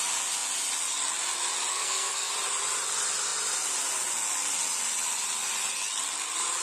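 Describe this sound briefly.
Electric angle grinder with a sanding disc grinding and smoothing a forged steel sickle blade, the finishing stage of the blade.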